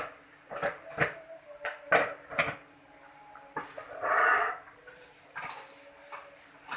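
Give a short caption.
A pot of water spinach simmering on a gas stove.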